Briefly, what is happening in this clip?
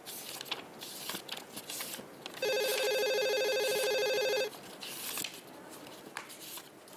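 Landline desk telephone ringing.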